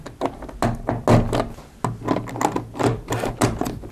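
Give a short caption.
LEGO Technic Power Functions motor driving plastic gears and universal joints, a steady whine with several tones.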